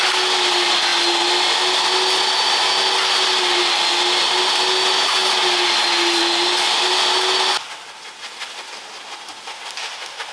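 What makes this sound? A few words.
vacuum cleaner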